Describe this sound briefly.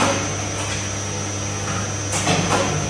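FKY-500 dough cutting and rounding machine running with a steady motor hum.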